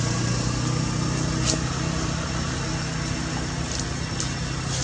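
A motor engine running steadily at idle, a low even hum, with a few faint high ticks over it.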